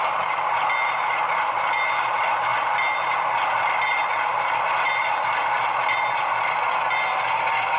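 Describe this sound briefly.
HO-scale model diesel locomotives with LokSound sound decoders running past, their diesel engine sound coming from the small onboard speakers, mixed with the clatter of model wheels on the track.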